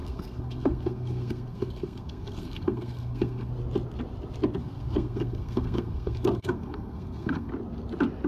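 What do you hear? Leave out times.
Handling noises of hands and tools working on a car tailgate's hinge, trim and gas strut: scattered clicks, knocks and light rattles.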